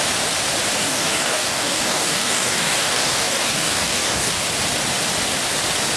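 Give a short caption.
Tall waterfall plunging into a rocky pool: a loud, steady rush of falling water with no breaks.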